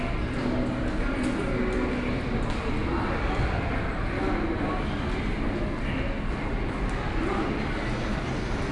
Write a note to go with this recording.
From the station platform to lobby, Escalator noise, Messages broadcast station, Out of the station to the station exit direction, Binaural recording, Zoom H6+ Soundman OKM II